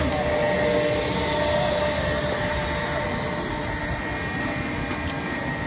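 A small Ferris wheel turning, its drive machinery giving a steady mechanical hum with a faint whine.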